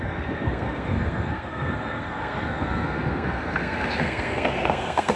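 Sound Transit Link light rail train approaching on its track, its running noise swelling over a few seconds, with a quick run of clicks near the end as the wheels come over the rail joints. Wind on the microphone rumbles underneath.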